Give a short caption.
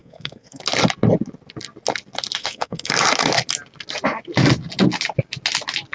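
Typing on a computer keyboard: an irregular clatter of quick key clicks with short pauses between them.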